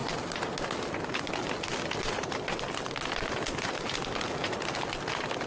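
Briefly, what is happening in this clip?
Wood fire crackling in an open fireplace: irregular sharp pops and snaps over a soft, steady hiss.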